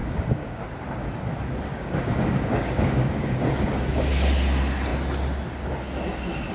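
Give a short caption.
Okayama Electric Tramway streetcars running on street track: a streetcar's steady motor hum and wheels on the rails, mixed with passing road traffic.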